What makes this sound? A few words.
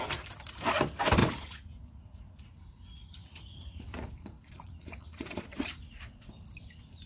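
water splashing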